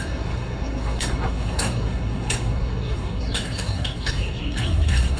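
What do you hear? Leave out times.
Scattered light metallic clicks and clinks from a sheep stand's head yoke and chain being handled while a ram is secured.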